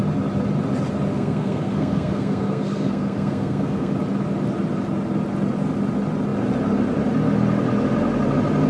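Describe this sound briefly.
Mitsubishi Delica D5 clean-diesel engine and road noise heard from inside the cabin while driving.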